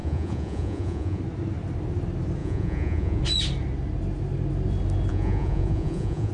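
A parakeet gives one short, sharp squawk about three seconds in, over a steady low background hum.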